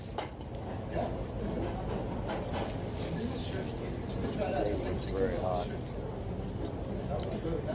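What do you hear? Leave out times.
Restaurant dining-room sound: indistinct diners' voices and occasional clinks of cutlery on plates over a steady low rumble.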